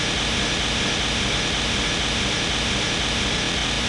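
Steady background noise of workshop machinery in a machine hall: an even hiss over a low hum, with no change in pitch.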